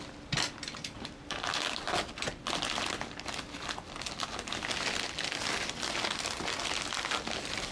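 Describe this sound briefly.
Plastic mailing bag and its inner wrapping crinkling and rustling as they are handled and torn open by hand. The rustling is irregular, with a few sharp snaps.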